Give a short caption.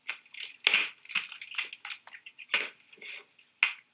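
Light, irregular clicking and clattering, like the legs of an aluminium walking frame knocking down with shuffling steps.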